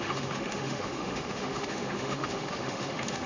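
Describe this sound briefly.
Thick chicken curry bubbling steadily as it simmers in a steel pot, with a few light knocks as a wooden spoon stirs it.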